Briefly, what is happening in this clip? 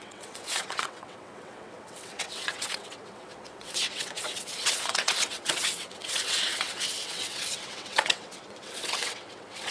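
Sheets of paper stickers being handled and flipped through, rustling and crinkling in irregular bursts.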